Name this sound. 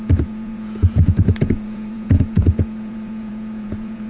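keyboard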